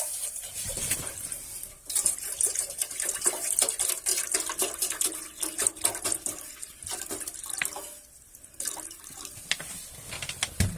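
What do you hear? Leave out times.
Scattered knocks and clicks.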